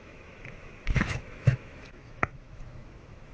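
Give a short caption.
A few sharp knocks and thumps.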